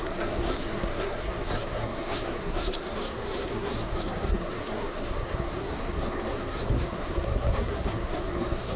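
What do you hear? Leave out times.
Pencil sketching on drawing paper: many short, scratchy strokes in quick succession.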